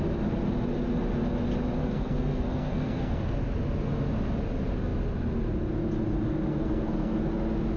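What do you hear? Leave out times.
In-cabin sound of a BMW E30 race car's naturally aspirated M30 straight-six engine driven hard on track, under heavy wind and road noise.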